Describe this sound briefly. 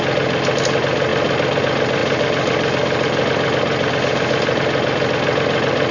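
An engine idling steadily.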